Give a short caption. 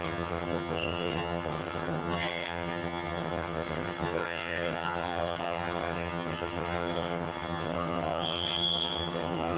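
Footballers shouting to one another during play, with a few sharp thuds of the ball being kicked.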